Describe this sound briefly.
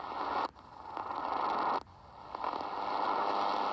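XHDATA D-808 portable radio tuning across the medium-wave band.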